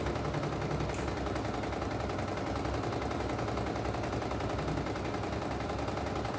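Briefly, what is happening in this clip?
CNY E900 computerised embroidery machine stitching, its needle bar hammering in a rapid, steady clatter while the hoop is driven about. It is test-stitching after a mainboard replacement and runs smoothly, without faults.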